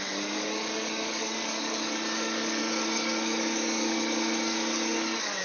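Electric mixer grinder running with its steel jar full of whole spices, grinding them to a coarse powder: a steady high motor whine with a grinding hiss. Near the end it is switched off and its pitch falls as the motor spins down.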